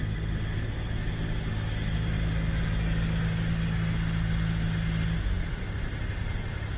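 Kubota BX2660 compact tractor's three-cylinder diesel engine running steadily with its front-mounted snowblower at work, heard at a distance. The engine's steady hum changes pitch about five seconds in.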